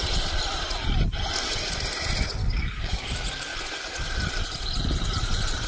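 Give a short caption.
Heng Long 1/16 M41 Walker Bulldog RC tank driving over dirt: the whine of its electric drive motors and gearboxes, rising and falling as it speeds up and slows, with the running noise of its tracks.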